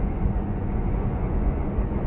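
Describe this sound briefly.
Steady engine and road rumble inside a semi truck's cab at highway speed.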